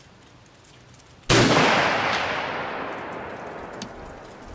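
A single rifle shot from a Lee-Enfield No4 Mk2 firing .303 British, about one and a half seconds in, with a long echo that dies away over some three seconds.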